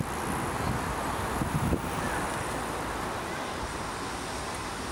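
Steady street ambience as a stream of cyclists rides past: a continuous hum of rolling bicycles and distant traffic, with faint voices.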